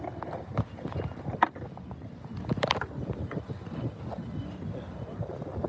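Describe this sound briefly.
Skateboard wheels rolling on a concrete sidewalk: a steady low rumble with sharp clicks as the wheels cross the joints. Wind buffets the phone's microphone.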